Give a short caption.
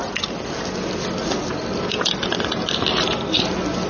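Sharp clicks and taps of cooked beef marrow bones being handled with plastic-gloved hands.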